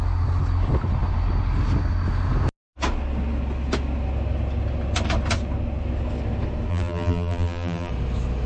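A diesel engine running steadily, briefly cutting to silence about a third of the way in. Afterwards it is heard from inside a John Deere tractor's cab, with a few sharp clicks as a control lever beside the steering wheel is worked.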